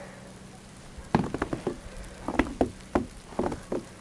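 Footsteps on fresh snow over a wooden deck: a run of irregular sharp crunches and knocks starting about a second in.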